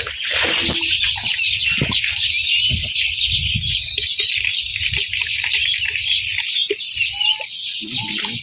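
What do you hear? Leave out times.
Birds chirping continuously in the background.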